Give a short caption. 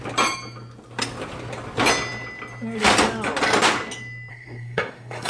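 Rummaging through metal tool-chest drawers: drawers sliding and small metal tools clattering and knocking together in irregular bursts.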